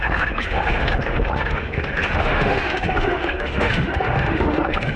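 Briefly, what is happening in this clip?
Underwater bubbling and rushing water, with air bubbles streaming past the camera.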